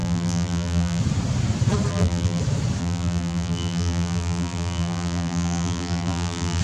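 Outdoor forest ambience: a steady low rumble with faint insect buzzing, a few brief high chirps, and a single click a little over one and a half seconds in.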